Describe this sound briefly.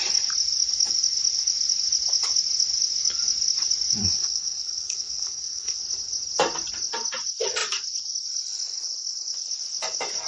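Steady, high-pitched chorus of insects, with a few sharp clicks scattered through it.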